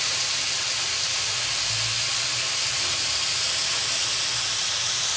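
Green beans (Baguio beans) sizzling in a hot pan as they are sautéed, a steady even hiss.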